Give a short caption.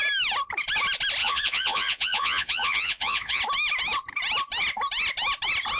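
Bird-lure recording of paddy-field birds calling.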